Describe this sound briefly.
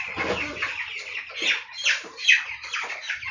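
A flock of broiler chickens peeping and chirping continuously, with a few sharp knocks and rustles as birds are caught from the cages and put into a plastic crate.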